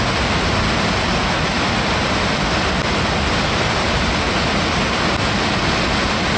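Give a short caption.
Waterfall: heavy white water pouring over rocks, a steady, loud rush.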